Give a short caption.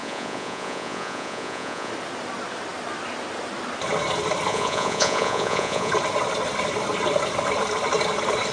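A steady outdoor hiss.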